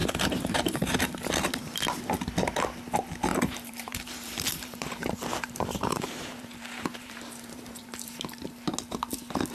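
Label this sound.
dog chewing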